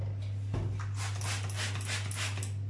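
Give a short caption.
Trigger spray bottle of kitchen degreaser squirting again and again in rapid succession, a short hiss with each pull of the trigger.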